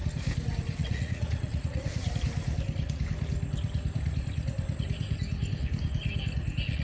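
A small engine running steadily, with a fast, even low throb.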